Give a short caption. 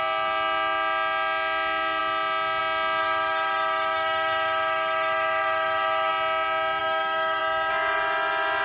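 Several barge horns sounding together in one long, unbroken blast.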